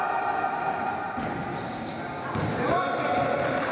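Basketball bouncing on an indoor court during play, with girls' long shouts, one at the start and another about three seconds in.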